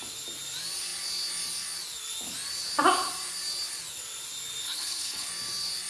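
Force1 Orbiter flying orb ball's small propeller motors whining, the pitch stepping up and down again and again as the orb climbs and hovers. A short, loud exclamation about two and a half seconds in.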